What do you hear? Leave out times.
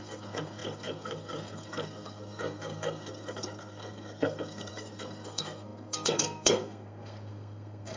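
Wire balloon whisk rattling and scraping against the sides of a stainless steel stockpot while whisking thin tomato sauce to mix in salt and ground white pepper.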